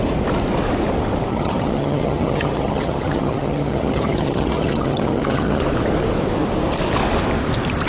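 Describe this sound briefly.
Steady rush of river water below a dam spillway.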